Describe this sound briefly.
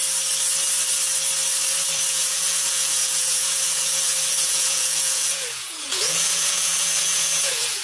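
4.5-inch angle grinder with a 60-grit flap disc grinding a steel part under light pressure, its motor running at a steady whine over the hiss of the disc.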